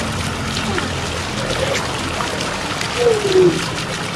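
Steady rush of running, splashing pool water, with a faint distant voice about three seconds in.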